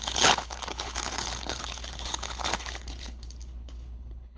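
Baseball card pack wrapper crinkling as it is opened and handled, with a few sharper crackles in the first three seconds, then fading to faint rustling of the cards.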